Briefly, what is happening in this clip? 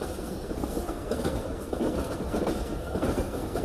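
Passenger train running along the track, heard on board: steady rumble with irregular clattering knocks from the wheels over the rails.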